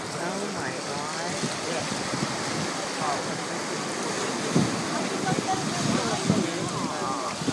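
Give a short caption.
Shallow surf washing and splashing, with many people's overlapping voices and wind on the microphone.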